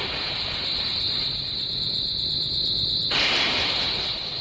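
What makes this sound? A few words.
static noise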